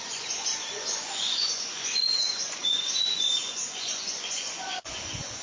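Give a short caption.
Small birds chirping and twittering in a busy chorus of short, high calls.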